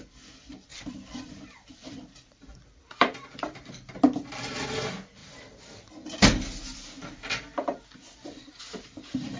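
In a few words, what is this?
handling noise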